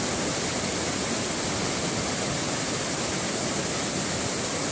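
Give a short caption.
Large waterfall in flood: heavy white water pouring over rock in a steady, loud rush.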